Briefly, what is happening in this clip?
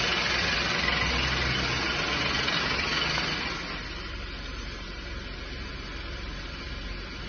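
Mini Cooper engine idling steadily while it takes an engine carbon-cleaning treatment through hoses from the cleaning machine.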